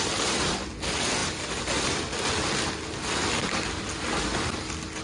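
Thin plastic carrier bag rustling and crinkling in irregular bursts as it is handled and opened and a plastic-packed cake is lifted out of it.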